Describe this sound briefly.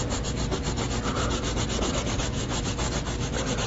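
Colored pencil scribbling on paper, faint, in quick back-and-forth shading strokes.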